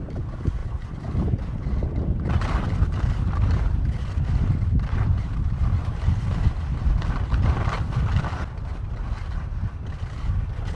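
Wind buffeting the microphone in a steady low rumble while skiing downhill. From about two seconds in it is joined by the uneven hiss of skis sliding over wind-packed, crusty snow.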